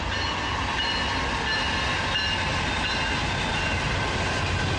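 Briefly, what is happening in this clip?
A freight train passing.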